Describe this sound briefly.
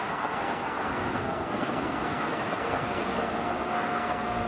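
Keisei 3700-series electric commuter train running through the station.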